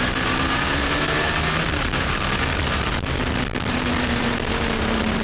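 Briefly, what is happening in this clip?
Yamaha FZR1000 inline-four racing motorcycle at speed.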